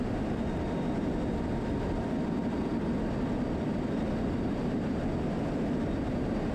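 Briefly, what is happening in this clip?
Steady, loud rush of slipstream and engine noise aboard a C-130J Super Hercules flying with its rear ramp open. Its four turboprops run evenly under the wind, with a faint steady whine above.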